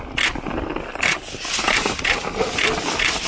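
Footsteps crunching in snow, a short crunch about every half second, loudest in the first second and fainter after.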